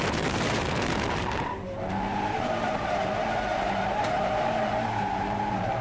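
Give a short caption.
Mazda Eunos Roadster's 1.6-litre B6ZE four-cylinder heard from inside the cabin, revving hard and rising and falling in pitch through gear changes on a drift run. Spells of loud tyre noise come and go.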